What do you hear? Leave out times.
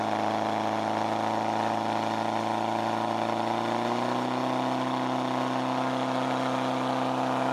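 Portable fire pump's engine running steadily at high revs while pumping water to the hose lines.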